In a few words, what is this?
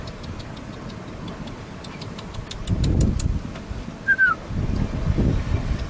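whistling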